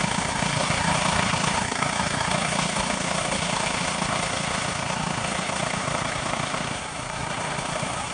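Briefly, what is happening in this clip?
An ATV and its homemade front-mounted mower, driven by its own small 11-horsepower engine, running steadily under load while cutting tall grass.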